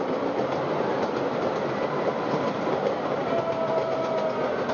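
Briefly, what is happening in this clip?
A miniature-railway train running, heard from its carriages: a steady rumble of wheels on the track with fine rail clicks.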